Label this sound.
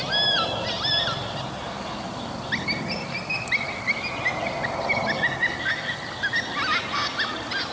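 animal calls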